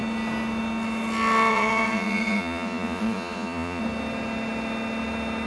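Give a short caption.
A Beta key-cutting machine cutting an FO21 Tibbe key: its spindle motor hums steadily.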